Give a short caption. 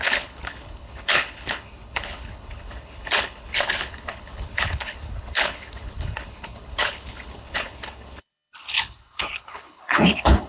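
Garden rake being dragged through wet gravel and dead grass.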